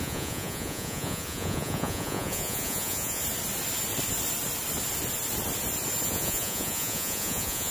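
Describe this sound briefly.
Steady turbine whine and rumble of a KC-130J transport aircraft running on the ground.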